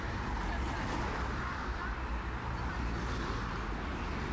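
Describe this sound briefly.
Road traffic on a wide city avenue.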